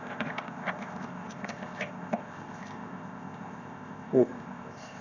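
Steady low electrical hum with a background hiss, broken by scattered faint ticks in the first couple of seconds and a brief vocal sound a little over four seconds in.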